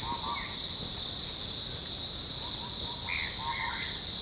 Insects called, Birds call, Cicadas cries, Facing the woods
Zoom H2n MS+XY
Puli Township, 華龍巷164號, 19 September 2016, 06:18